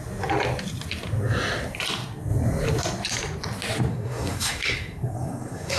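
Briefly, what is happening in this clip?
Scattered small plastic clicks and ticks from hands working the motorcycle's left handlebar switch housing and its wiring.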